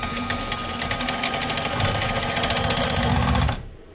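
Harbor Freight mini lathe running under load as a 5/16-18 tap is fed into a steel clevis, a steady whirring with rapid fine ticking. It grows louder toward the end and cuts off suddenly about three and a half seconds in.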